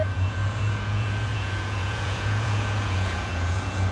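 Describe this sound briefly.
Approaching CN freight train's diesel locomotives.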